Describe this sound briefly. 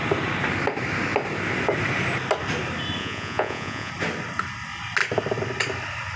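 Heavy cleaver chopping lamb heads on a wooden stump block.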